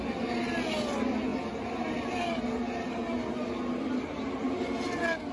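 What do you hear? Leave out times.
A field of IndyCars' twin-turbo V6 engines running at racing speed on an oval. It is a continuous, loud drone in which the pitch falls again and again as car after car passes by.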